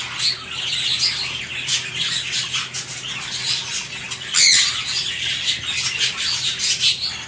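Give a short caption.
African grey parrots calling in an aviary.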